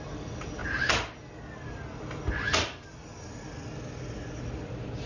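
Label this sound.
nail gun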